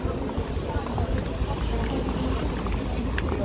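Street ambience while walking: wind noise on the microphone, with voices of passers-by chattering faintly.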